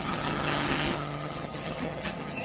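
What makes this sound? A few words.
excavator engine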